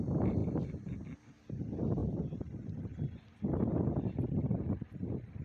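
Wind buffeting the phone's microphone in three long, loud gusts of rumbling noise, with short lulls between them.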